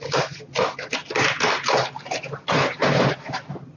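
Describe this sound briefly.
Hockey card pack wrappers being torn open and crinkled by hand.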